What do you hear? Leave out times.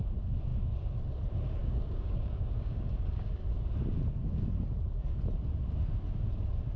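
Wind buffeting the microphone of a moving bicycle rider, a loud steady low rumble.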